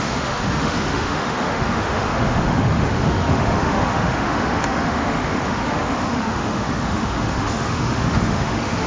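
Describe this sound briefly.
Steady road traffic noise: a continuous low rumble of passing vehicles with no distinct events.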